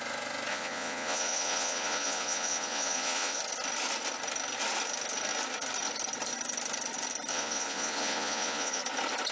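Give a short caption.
John Deere STX30 riding mower running while being driven, with a clattering knock from its drivetrain, the sound of a bad transmission. Irregular sharp knocks sound over the engine, and a thin high whine comes and goes.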